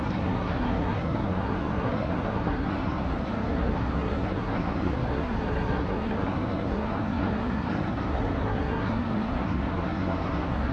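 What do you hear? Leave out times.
Motorcycle engine running at a steady cruising speed inside a road tunnel, with wind and road noise.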